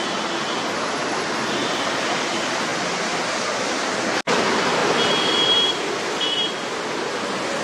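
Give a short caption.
Traffic on a rain-soaked road: a steady hiss of tyres swishing through water with the engines of passing cars, auto rickshaws and motorbikes.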